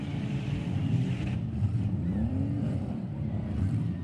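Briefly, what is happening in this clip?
Several derby-car engines running together, revving up and backing off over and over so that the pitch keeps rising and falling.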